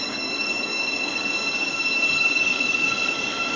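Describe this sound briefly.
Siemens Desiro City Class 700 electric multiple unit running past.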